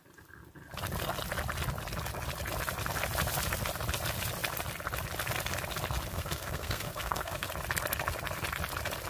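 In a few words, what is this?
boiling liquid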